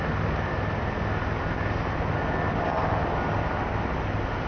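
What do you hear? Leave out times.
Steady low drone of heavy engines running.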